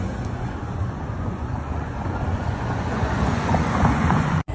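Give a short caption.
Several emergency-vehicle sirens wailing, rising and falling over one another.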